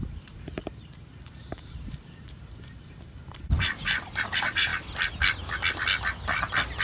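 A few faint clicks over quiet outdoor background, then from about halfway through a rapid, irregular run of short bird calls, several a second.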